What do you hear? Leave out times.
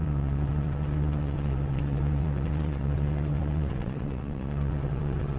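Semi-truck engine droning steadily inside the cab while driving, over road noise, its pitch shifting a few times as engine speed changes.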